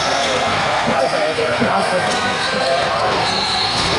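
Basketball game in a large gym: a ball bouncing on the wooden court and sneakers squeaking, under a steady babble of spectators' voices and calls.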